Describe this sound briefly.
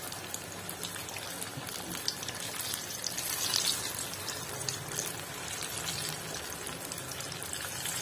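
Besan-battered chicken pieces deep-frying in hot mustard oil in a kadhai.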